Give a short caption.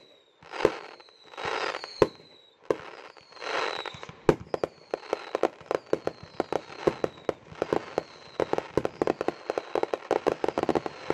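Backyard consumer fireworks finale: aerial shells fired in rapid succession from one spot, with sharp bangs, dense crackling, and a string of whistles that fall in pitch.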